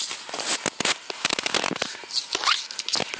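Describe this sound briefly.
A playing kitten scrabbling and pawing right up against the microphone.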